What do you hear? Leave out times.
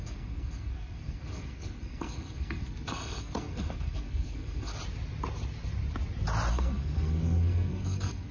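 Tennis rally on a clay court.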